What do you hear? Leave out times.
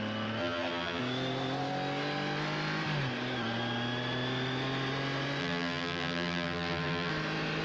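Triumph Tiger Sport 660's inline three-cylinder engine accelerating through the gears.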